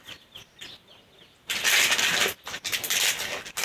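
Plastic snack-packet wrapper crinkling as it is handled. It starts about two seconds in, comes in two rustling spells with crackles between them, and is faintly quiet before that.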